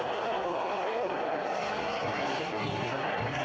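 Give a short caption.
Live gym sound during a basketball game: a ball dribbled on a hardwood court, sneakers squeaking, and the crowd chattering and calling out in a large echoing hall.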